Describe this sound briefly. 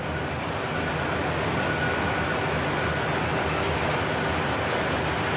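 Rice mill machinery running: a steady drone with several held tones over constant noise.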